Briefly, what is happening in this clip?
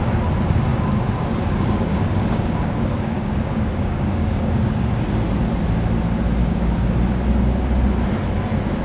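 Sasara snow-sweeper tram Yuki 1 running along the track, its rotating bamboo brooms sweeping snow off the rails with a steady rumble and hiss.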